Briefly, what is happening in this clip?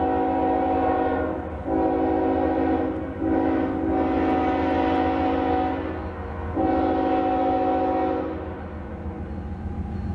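Diesel locomotive's multi-chime air horn sounding about nine blasts, in groups with short gaps, the usual grade-crossing warning as the train approaches.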